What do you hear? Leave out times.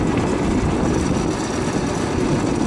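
Wind rushing over the microphone with the steady drone of a motorcycle riding at speed on an open road.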